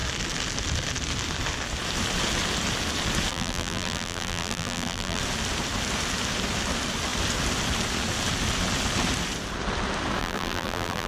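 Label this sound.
rain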